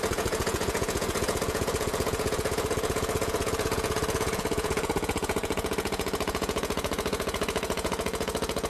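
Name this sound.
small engine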